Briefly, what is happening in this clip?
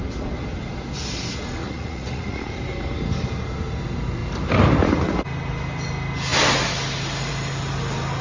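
New York City subway train.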